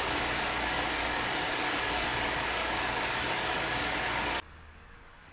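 Steady road and engine noise of a car driving. It cuts off suddenly about four seconds in, leaving a quieter low steady hum.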